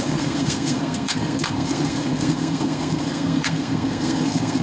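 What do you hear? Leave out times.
Steel bolts being picked up and set down on a hard benchtop: scattered single sharp clicks and knocks of metal on the surface, about ten in all.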